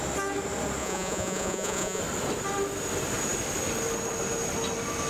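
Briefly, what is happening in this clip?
NYC Subway diesel work locomotive rolling slowly past and towing new Kawasaki R211A subway cars.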